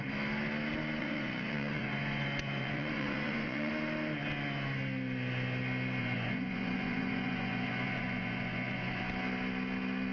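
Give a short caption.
Suzuki SV650S's V-twin engine running hard on a race circuit. Its pitch climbs under acceleration and drops in steps several times as the rider shifts and brakes for corners, over a steady rush of wind and road noise.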